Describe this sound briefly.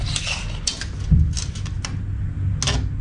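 Steel tape measure being pulled out and laid across metal frame plates, with scattered clicks and short rattles from the tape and the parts being handled, over a low steady hum.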